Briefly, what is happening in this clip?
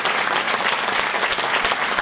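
A packed audience applauding steadily, many hands clapping at once.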